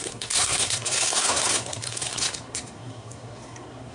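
Clear plastic packaging of a baseball card pack crinkling as hands handle it and open it, loudest in the first two seconds and dying down after that.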